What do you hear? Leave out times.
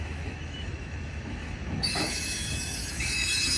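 Freight cars of a slow train rolling over a grade crossing: low wheel rumble with steady squealing from the wheels and a few scattered clanks.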